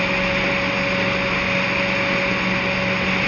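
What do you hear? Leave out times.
V8-powered tunnel-hull jet boat running at a steady cruising speed: an even engine drone that holds the same pitch throughout, over a steady rushing hiss.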